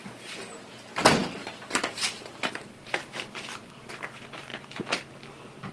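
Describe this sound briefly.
A series of irregular clicks and knocks.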